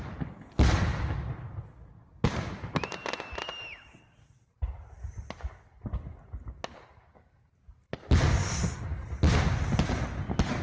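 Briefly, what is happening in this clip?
Aerial fireworks shells bursting one after another in sharp booms, each trailing off.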